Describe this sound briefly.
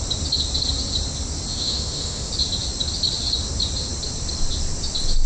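Steady high-pitched chorus of night insects trilling with a fast pulse, four short lower calls from another animal breaking in over it.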